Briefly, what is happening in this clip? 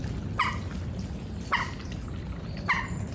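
Duck calls.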